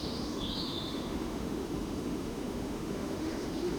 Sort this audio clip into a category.
Soundscapes > Nature